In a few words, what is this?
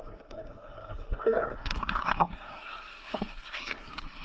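water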